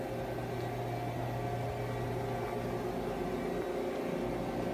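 Steady mechanical hum of shop machinery: a low drone with a few higher steady tones over it, unchanging throughout.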